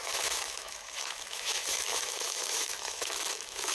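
Plastic mailing bag crinkling and rustling as it is handled, in short irregular crackles.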